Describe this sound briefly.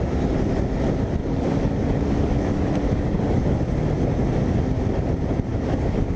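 Motorcycle accelerating.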